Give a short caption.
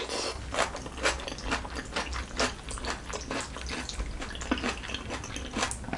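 Close-miked chewing of spicy black-bean-sauce noodles with squid and chili: a dense run of small wet smacks and clicks.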